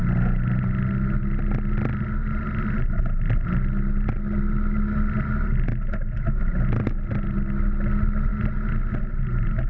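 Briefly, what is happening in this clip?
Vintage Vespa scooter's engine being ridden hard over rough ground, its revs climbing and dropping back again and again. Frequent knocks and rattles come from bumps in the ground.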